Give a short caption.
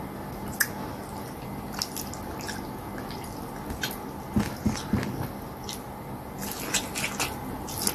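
Close-miked mouth sounds of eating fufu with soup and meat by hand: wet chewing, lip smacks and frequent small clicks, over a steady low hum.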